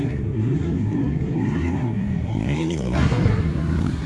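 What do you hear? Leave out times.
Several motocross bikes running on the track, their engines revving up and down over and over, the pitches overlapping.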